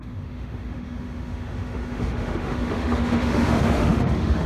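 DB Class 642 (Siemens Desiro Classic) diesel multiple unit approaching and passing close by: a steady engine hum under a rising rush of wheels on rail, growing louder until about three seconds in and then holding loud as the cars go past.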